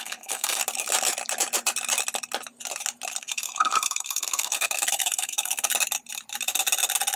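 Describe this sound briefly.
Fingernails tapping and scratching rapidly on a pink lipstick tube, in quick uneven runs of small clicks.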